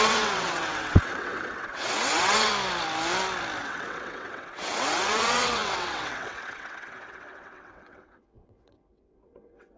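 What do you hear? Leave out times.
3D-printed PLA vane air motor whirring as air is blown through a straw into its inlet.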